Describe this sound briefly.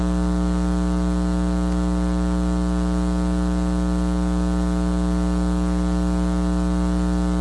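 Steady electrical mains hum: a low buzz with a ladder of higher overtones that never changes, the background hum of a VHS tape playback and capture.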